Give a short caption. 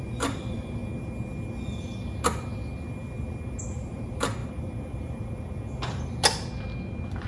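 Nissan Titan's V8 idling with the hood open: a steady low rumble.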